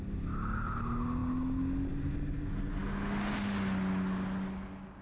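BMW Z3 roadster's inline six-cylinder engine running steadily under load, with a swell of rushing noise as the car goes by about three and a half seconds in, then fading away near the end.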